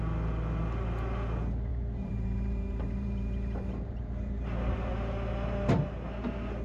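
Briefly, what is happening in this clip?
Rollback tow truck's engine idling steadily.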